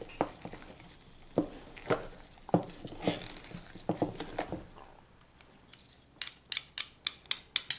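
Metal spoon stirring a thick flour-and-water sourdough starter in a glass container, with soft irregular scrapes and clinks against the glass. About six and a half seconds in, a quick run of sharp metal clinks, about four a second.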